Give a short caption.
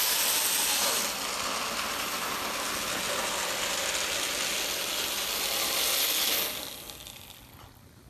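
N scale 0-6-0 tank locomotives and their passenger cars running on the layout's track, giving a steady hissing whir with no chuff rhythm.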